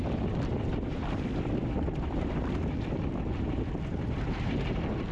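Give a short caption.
Steady, loud wind buffeting the microphone aboard a fishing boat at sea, mixed with the rush of water against the hull.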